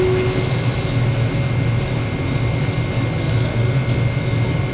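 Steady hum and whir of a standing Tobu electric commuter train with its doors open, its air-conditioning and other onboard machinery running, with a thin high whine over the low drone.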